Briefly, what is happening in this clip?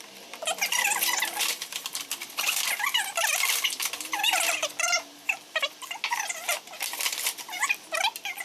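Brown paper bag and plastic-wrapped items rustling and crinkling in irregular bursts as things are pulled out and handled.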